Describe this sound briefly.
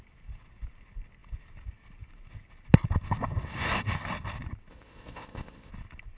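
Mountain bike rolling down a rough dirt-and-gravel track, heard through a handlebar-mounted action camera: a steady run of low thumps and rattles as the wheels hit bumps.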